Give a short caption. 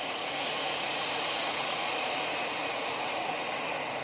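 Airbus A320-214 airliner's CFM56 turbofan engines running steadily at taxi power: a continuous jet whine and rush.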